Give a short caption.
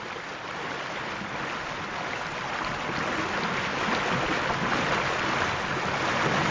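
Hunter 41 sailboat sailing in strong wind, heard onboard: a steady rush of water along the hull mixed with wind.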